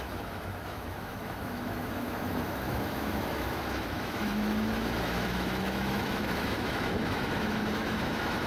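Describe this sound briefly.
Car driving and picking up speed.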